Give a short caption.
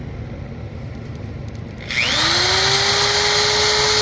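A steady low hum with scattered light clicks.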